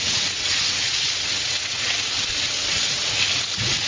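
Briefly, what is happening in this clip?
Potato masala frying in oil in a non-stick pan: a steady sizzle, with the scrape and tap of a metal slotted spatula as the potatoes are stirred and mashed.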